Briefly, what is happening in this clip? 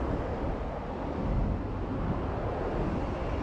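Road traffic.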